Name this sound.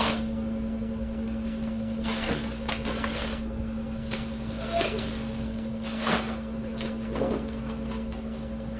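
garbage compactor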